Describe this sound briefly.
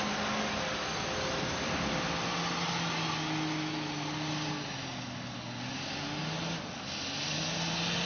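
Off-road 4x4 engines revving and labouring under load as they climb through mud and rocks, the pitch rising and falling with the throttle.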